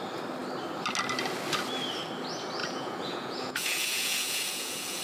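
Stainless steel pan set down on a camping gas stove, a few metal clinks about half a second in, with short bird chirps in the middle. About three and a half seconds in, a steady hiss starts suddenly: gas flowing from the stove's opened valve before the burner is lit.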